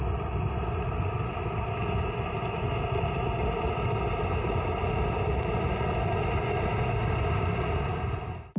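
Steady low rumble of a car driving on a road, which cuts off abruptly about eight and a half seconds in.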